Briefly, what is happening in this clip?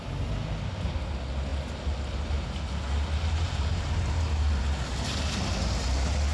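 Double-decker bus engine running with a deep, steady rumble, growing louder as the bus moves off and drives close past.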